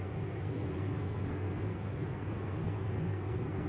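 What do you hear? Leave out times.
Steady low hum.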